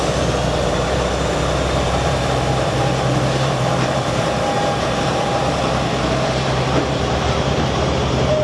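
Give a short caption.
Diesel-hauled freight trains passing, engine running and wagons clattering over the rail joints.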